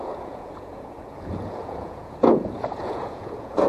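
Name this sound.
water lapping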